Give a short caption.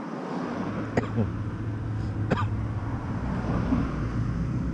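A motor vehicle engine grows steadily louder.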